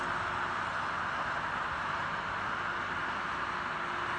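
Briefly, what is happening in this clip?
Steady hiss of road traffic and construction-site noise, with a faint hum that fades in and out.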